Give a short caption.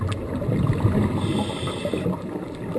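Underwater recording: a steady muffled rumble of water with scuba regulator exhaust bubbles gurgling in three bursts.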